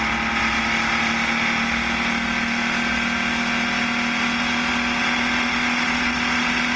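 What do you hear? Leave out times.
Formula Vee race car's air-cooled Volkswagen flat-four engine running hard at speed, heard onboard, its pitch climbing steadily.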